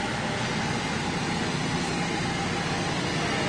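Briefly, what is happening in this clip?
An engine running steadily at constant speed: an unbroken low drone with faint steady tones above it.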